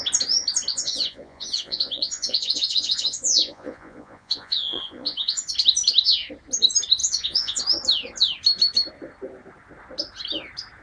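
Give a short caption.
European goldfinch singing from a small cage.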